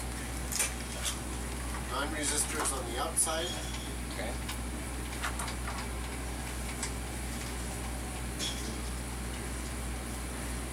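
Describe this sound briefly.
MSD Mag 44 ignition test stand running with a steady hum, with scattered sharp metallic clicks and clinks as spark plugs are handled and swapped in the bench's plug mounts.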